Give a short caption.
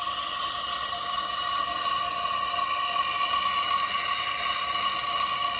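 Water-fed cup grinding wheel grinding the bevel of a yanagiba sashimi knife, a steady wet hissing grind over a constant high machine whine. The steel is being ground to widen and set the edge bevel.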